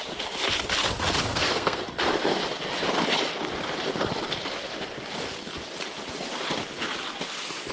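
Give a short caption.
Small round plastic sled sliding fast over snow: a continuous rushing scrape of snow under the sled with uneven knocks as it runs over bumps, mixed with wind on the microphone.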